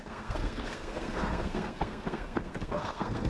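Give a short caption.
Specialized Turbo Levo e-mountain bike descending a rough trail.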